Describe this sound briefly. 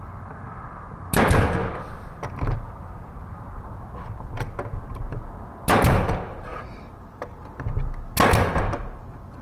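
Pneumatic brad nailer firing brads into wooden trim, with the air pressure at about 80 psi.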